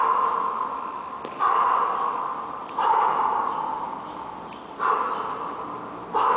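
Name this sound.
breathing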